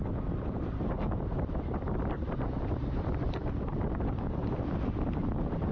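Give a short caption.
Steady, loud wind noise buffeting the microphone while riding, a dense low rumble.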